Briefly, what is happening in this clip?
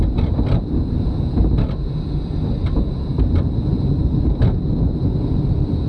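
A velomobile rolling along on asphalt: steady rumble of the tyres and drivetrain coming through the shell, with a thin steady high whine.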